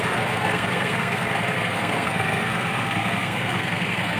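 Small wooden passenger boat's engine running steadily under way, an even low drone with a steady hiss over it.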